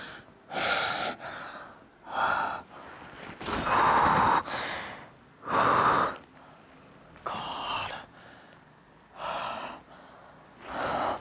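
A man gasping and breathing heavily in distress: about nine ragged, partly voiced breaths one to two seconds apart, the loudest about three and a half seconds in.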